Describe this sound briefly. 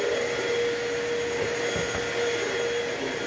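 Hoover Total Home Pet upright vacuum running steadily over carpet, with a constant motor whine over the suction noise. Cat litter is being picked up, with a few scattered clicks.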